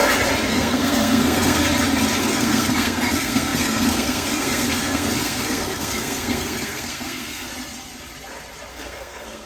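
Kohler Kingston wall-hung toilet flushing through its wall-mounted flush valve: a strong rush and swirl of water through the bowl that eases off over the last few seconds as the flush finishes.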